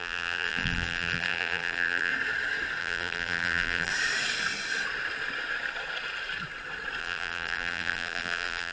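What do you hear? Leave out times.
Scuba diver breathing through a regulator underwater.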